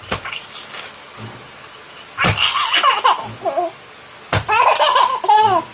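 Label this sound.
baby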